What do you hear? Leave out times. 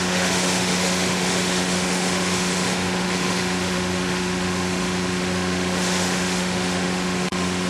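Engine-driven all-terrain vacuum system running at a steady speed while vacuuming up spilled oil.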